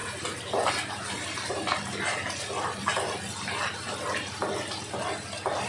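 A spatula stirring a thick, sticky mixture of melting jaggery, spice paste and grated dried coconut in a nonstick kadhai: irregular wet squelching and scraping strokes about once or twice a second.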